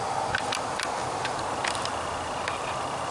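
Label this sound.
clicks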